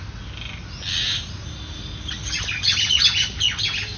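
Common mynas calling: a single harsh squawk about a second in, then a rapid run of chattering calls, the loudest part, from about halfway to near the end, over a steady low rumble.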